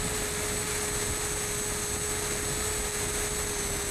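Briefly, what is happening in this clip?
Onboard sound of a radio-controlled FPV model airplane in flight: a steady motor-and-propeller whine over heavy wind rush on the microphone.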